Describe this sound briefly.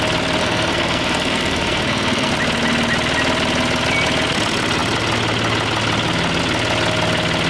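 Engine running steadily.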